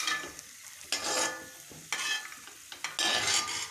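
Perforated metal spatula scraping across a metal kadhai four times, about a second apart, each stroke ringing briefly, as fried dry fruits are scooped out of hot ghee. A faint sizzle of the ghee runs underneath.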